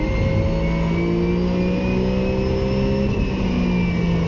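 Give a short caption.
Porsche 911 GT3 Cup race car's flat-six engine, heard from inside the cockpit at racing speed.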